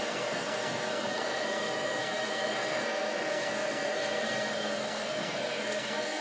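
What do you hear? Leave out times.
Vertical milling machine running a friction stir weld: the spindle and rotating tool make a loud, steady motor whine with several held pitches as the tool stirs a water-cooled plate.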